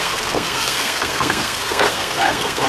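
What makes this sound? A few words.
frying food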